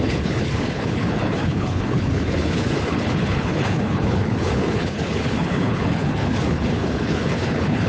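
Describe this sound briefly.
Freight train of double-stack container well cars rolling steadily past: a continuous rumble of steel wheels on the rails with clickety-clack over the joints.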